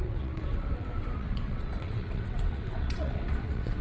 榮星公園, Taipei City - walking in the Park
Walking through the park in the morning, Traffic Sound, Environmental sounds
Binaural recordings
Zhongshan District, Taipei City, Taiwan, 27 February, 07:21